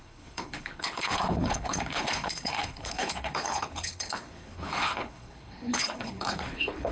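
A bunch of keys jangling and clicking against a door's lock plate as a key is fitted and turned in the lock, followed near the end by a short squeak as the door swings open.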